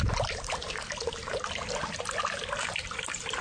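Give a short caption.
Drinking-water fountain running: water splashing and trickling from the spout into its trough in a steady patter.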